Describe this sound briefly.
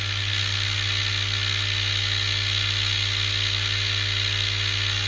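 Homemade transistor pulse motor's rotor spinning at about 6,000 rpm, a steady, loud buzzing whir.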